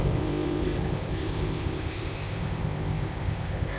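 Steady low rumble of a motor vehicle running, with a faint hum over it.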